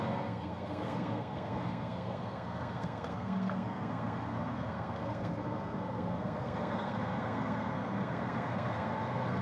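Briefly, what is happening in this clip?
Truck engine running at low speed with a steady low hum and road noise, heard from inside the cab.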